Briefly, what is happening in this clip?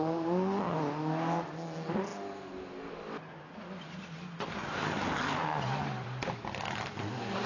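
Rally cars at full throttle on a tarmac stage, several passes one after another: engines revving up and down through gear changes, loudest as each car goes by.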